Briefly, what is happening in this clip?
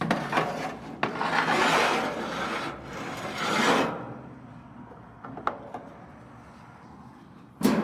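Food preparation.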